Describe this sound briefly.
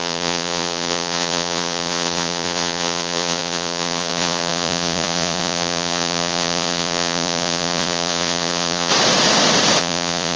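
Muddy floodwater rushing across a dirt road, a steady, unbroken noise of churning water.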